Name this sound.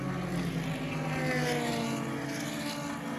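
race car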